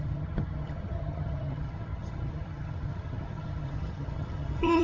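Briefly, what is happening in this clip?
Steady low rumble of engine and road noise inside a car's cabin.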